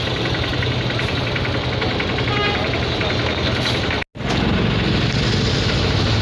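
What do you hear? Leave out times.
Heavy diesel engine idling steadily, with people's voices in the background.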